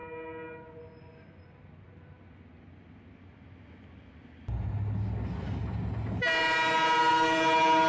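Diesel locomotive of a passenger train passing close by, sounding its air horn. A horn note stops about half a second in. The low rumble of the engine comes in suddenly about four and a half seconds in. Then, about six and a half seconds in, a long loud horn blast of several notes begins and lasts to the end.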